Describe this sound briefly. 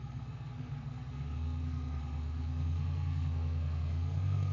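Engines of full-size 4x4 trucks running at low revs and rising and falling as they crawl the trail.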